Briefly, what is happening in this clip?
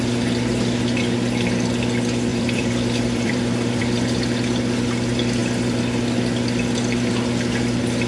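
Steady hum of an aquarium pump with water trickling.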